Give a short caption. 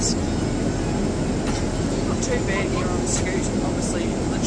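Steady low roar of cabin noise inside a Boeing 787 airliner, the even rush of engines and air, with people's voices faintly talking under it.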